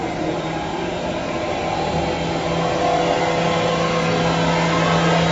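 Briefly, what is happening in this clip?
Haas VM-6 vertical machining centre running with its spindle at about 10,000 rpm, a steady low hum, while its table moves on rapid traverse.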